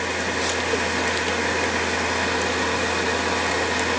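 A machine running steadily: an even whir with a low hum underneath.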